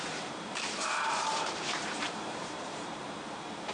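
A vinyl LP being slid out of its album sleeve: a soft paper rustle about a second in, with a few light handling clicks.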